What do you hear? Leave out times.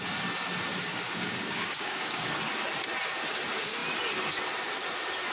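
Steady mechanical whirring of industrial sewing machines, one of them a lockstitch machine fitted with a hemming folder.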